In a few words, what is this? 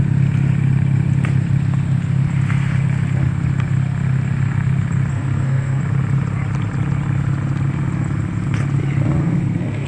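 engine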